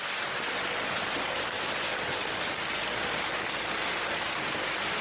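Dry corn stalks and leaves rustling and cracking against a golf cart as it drives through a standing corn field: a dense, steady rustle with scattered snaps.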